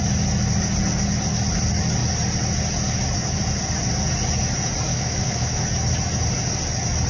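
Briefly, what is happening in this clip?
Steady low hum of an idling engine that holds unchanged throughout, with a steady high-pitched hiss above it.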